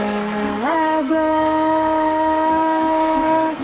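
Umbanda chant (ponto) to Iemanjá being sung: a voice holds one long note, glides up to a higher note about a second in, holds it, and breaks off shortly before the end.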